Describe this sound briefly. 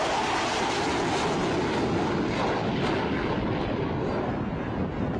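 Fighter jet passing low and fast.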